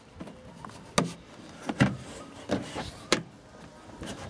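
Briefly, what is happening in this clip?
Plastic push clips of a Mitsubishi Lancer's felt trunk-lid liner clicking into place as the liner is pressed on by hand: a series of sharp clicks and knocks.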